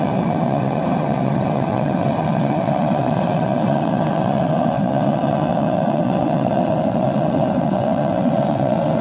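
Propane jet burner of a turkey fryer burning steadily under a stockpot of oil as it heats: an even, unbroken rush of flame.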